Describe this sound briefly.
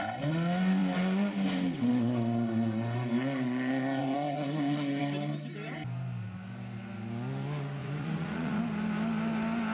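Peugeot 206 rally car engine at full stage pace, revving hard, its pitch climbing and dropping again and again through gear changes and lifts off the throttle. It starts faint and grows loud as the car approaches, and is heard from several spots along the stage in turn.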